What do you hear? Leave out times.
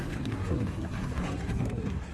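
Cannondale Habit Neo electric mountain bike rolling down a rough dirt trail: knobby tyres crunching and the bike rattling and clattering over rocks and ruts.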